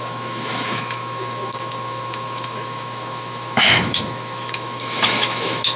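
Scattered light clicks and taps of small parts and tools being handled while an A1502 Retina MacBook Pro is reassembled. Two brief rustles come in the second half, and a faint steady hum runs underneath.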